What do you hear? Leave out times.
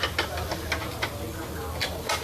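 Irregular clicks and taps of plastic parts being handled while an Epson L210 inkjet printer is taken apart, with a couple of sharper snaps among them, over a steady low hum.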